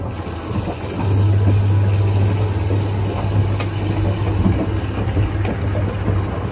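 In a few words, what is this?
water tap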